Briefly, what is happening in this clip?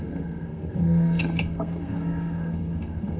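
Scattered small metallic clicks and clinks as wire spade connectors are worked onto the terminals of a refrigerator compressor's replacement overload relay and start capacitor, over a steady low hum.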